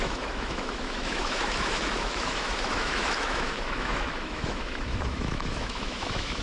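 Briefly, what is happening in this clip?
Waves washing in on the shore in slow swells, with wind buffeting the microphone.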